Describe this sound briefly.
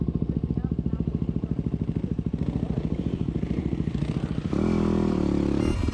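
Yamaha WR250R's single-cylinder four-stroke engine running and being revved up and down again and again, its pitch rising and falling.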